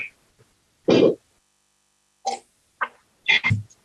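A man clearing his throat close to a computer microphone about a second in, followed by several brief, scattered sounds.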